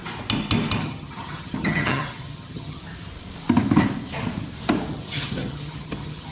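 Stainless steel mixer-grinder jar being handled: scattered knocks and clinks as it is seated on the motor base and its lid fitted, the loudest about two and four seconds in. The motor is not running.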